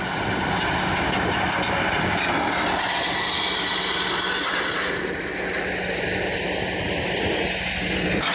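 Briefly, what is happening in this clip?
Tractor engine running while a Tresac SP 07 rosehip harvester clatters steadily, its picking mechanism stripping hips from the bushes.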